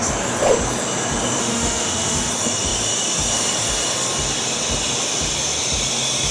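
N700S Shinkansen bullet train pulling into the platform: a steady rush of wheel and air noise with a high whine on top. A short loud tone sounds just under a second in, and a low thump repeats about three times a second underneath.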